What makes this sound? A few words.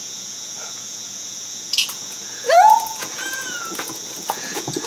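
cicada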